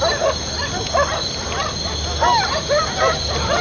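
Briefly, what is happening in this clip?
Several dogs barking in quick, overlapping bursts.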